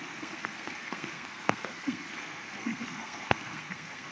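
Steady hiss of rain and running floodwater, with two sharp clicks about a third of the way in and again past the middle.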